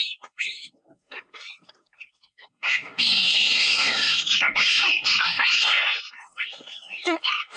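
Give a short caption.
Monkeys calling: short high-pitched squeals and chirps.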